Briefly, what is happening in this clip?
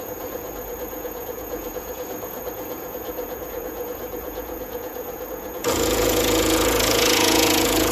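Wood lathe fitted with a Sorby RS-3000 ornamental turning device.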